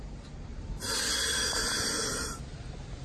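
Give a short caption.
Tram bell ringing.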